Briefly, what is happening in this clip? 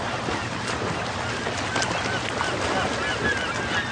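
A flock of birds calling continuously, many short calls overlapping, with a steady low hum beneath.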